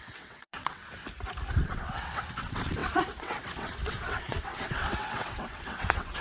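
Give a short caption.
Common raven calling several times, short arched croaks, over footsteps crunching on dry leaf litter on a forest trail.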